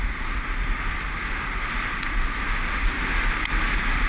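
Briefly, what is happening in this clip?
Wind rushing over an action camera's microphone during a fast mountain-bike descent, with the rumble and rattle of the bike over rough dirt trail and occasional thumps from bumps.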